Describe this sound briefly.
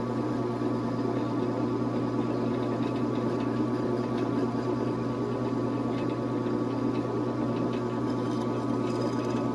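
Metal lathe running steadily, with a low hum and a higher whine.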